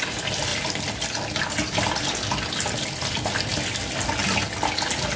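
Kitchen tap running steadily into the sink as tomatoes in a sieve are rinsed under it.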